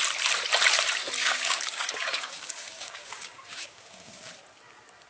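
Water trickling and splattering as it drains through a wet mesh fish net full of freshly caught fish and weeds, with many small wet clicks. It fades away after about three seconds.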